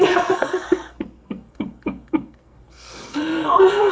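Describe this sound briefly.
A man and a woman laughing hard: a long burst of laughter.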